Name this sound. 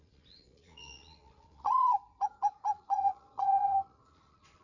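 zebra dove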